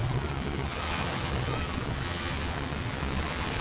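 Small waves washing in over a shallow, rocky shoreline, a steady rush of surf with wind rumbling on the microphone.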